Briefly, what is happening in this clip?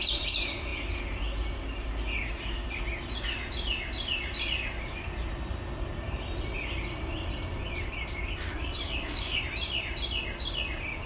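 Water spilling over a low river dam, heard as a steady low rush.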